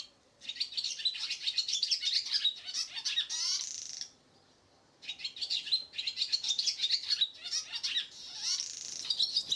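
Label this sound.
swallow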